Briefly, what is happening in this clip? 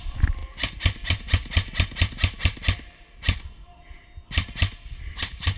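Airsoft rifles firing in several long, rapid full-auto bursts.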